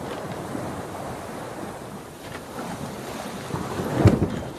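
Fingers rubbing and blending soft pastel into textured pastel paper, a steady scratchy rubbing noise, with a louder bump near the end.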